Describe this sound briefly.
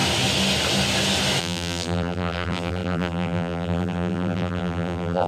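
A steady hiss over a low hum.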